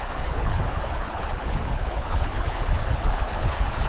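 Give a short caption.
Fast river rushing over a stony bed: a steady rushing water noise.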